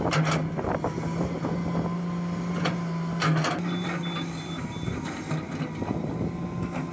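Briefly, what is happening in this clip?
Hydraulic excavator's diesel engine running steadily under load, with scattered sharp clanks and knocks.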